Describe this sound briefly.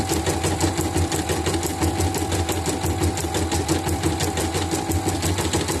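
CNY portable embroidery machine stitching a design with its side cover off, the needle mechanism running at a rapid, even rhythm. This is a test run after repair of a machine that had been completely dead.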